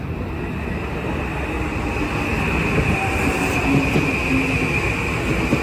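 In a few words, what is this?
train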